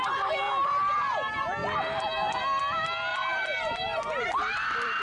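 Spectators shouting and screaming over one another, cheering a rugby player's breakaway run, with one long high scream held from about four seconds in.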